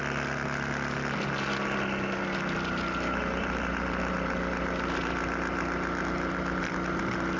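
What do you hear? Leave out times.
Motorcycle engine running under way, heard from on the bike, over a steady rush of wind and road noise.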